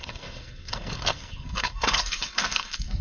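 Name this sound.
trowel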